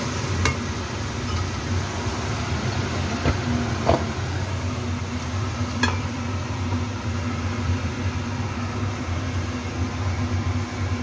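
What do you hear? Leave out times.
Shimeji mushrooms with garlic and spring onion sizzling faintly in a nonstick frying pan, over a steady low hum. Three sharp clinks come as the spatula scrapes the food out of the pan onto a plate.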